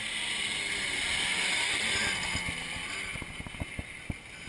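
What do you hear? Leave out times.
Quad bike (ATV) engine running, faint.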